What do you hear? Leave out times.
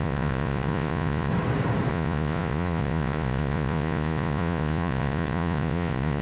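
Car driving at a steady speed, heard from inside the cabin: an even, unbroken drone of engine and road noise.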